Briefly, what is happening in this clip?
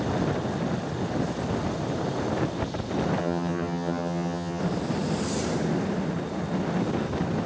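Steady rumble of tyres and wind from a vehicle driving across a steel-truss road bridge, with a few brief sharp ticks.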